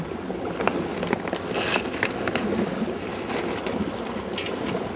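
A sailboat running downwind under spinnaker: a steady rush of wind on the microphone and water along the hull, broken by scattered sharp clicks and knocks.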